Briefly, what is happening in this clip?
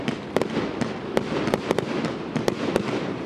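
Aerial fireworks display.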